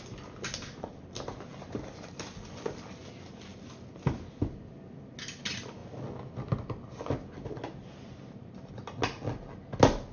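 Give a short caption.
Cellophane shrink wrap crinkling and a cardboard trading-card box being handled and opened by hand, with scattered taps and clicks.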